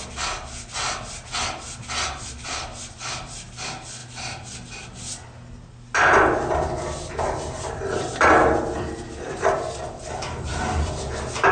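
Threaded black steel pipe and elbow being screwed together by hand and with a pipe wrench: metal threads scraping. There is a run of short scraping strokes, about two or three a second, then after a brief break a louder stretch of creaking and scraping.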